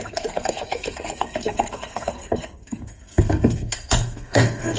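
Rubbing alcohol pouring from a plastic jug into a glass mason jar with a rippling trickle that stops after about two and a half seconds. It is followed by a few knocks and a sharp clunk, loudest near the end.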